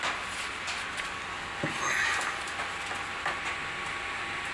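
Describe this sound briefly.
Scattered, irregular light knocks and taps of a brush against the walls of a fiberglass cooler mould.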